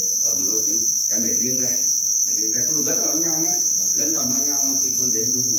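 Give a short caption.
Dense chorus of farmed black crickets calling, a steady high-pitched trill that never breaks.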